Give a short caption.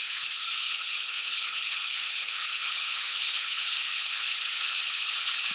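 Waterfall's falling water and spray making a loud, steady hiss.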